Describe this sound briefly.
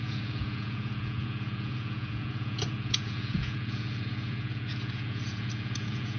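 Steady low electrical hum throughout.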